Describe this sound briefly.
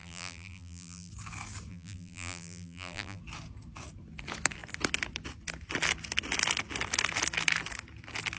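Close-up crunching and chewing of candy-shelled Reese's Pieces, with the plastic candy packet crinkling in the hands.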